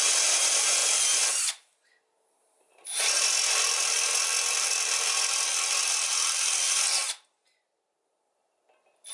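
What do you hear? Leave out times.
Milwaukee Fuel brushless cordless drill running a step bit into a cast aluminium cover, in four runs.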